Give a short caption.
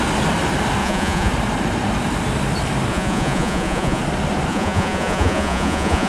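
Heavy diesel container trucks and other traffic passing close by: a steady engine rumble with tyre and road noise.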